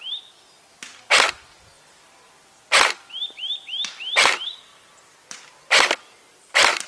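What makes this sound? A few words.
airsoft rifle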